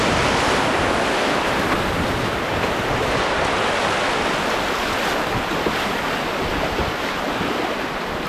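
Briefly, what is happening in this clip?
Whitewater rapids rushing steadily, a continuous churning water noise heard from a canoe running the rapid.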